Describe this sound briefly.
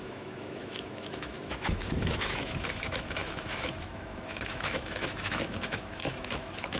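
Cat scratching a corrugated cardboard scratcher.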